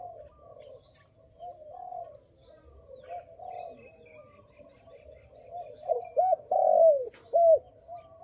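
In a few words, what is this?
dove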